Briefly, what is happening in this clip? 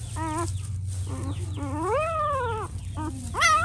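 Newborn livestock guardian dog puppies crying and whimpering.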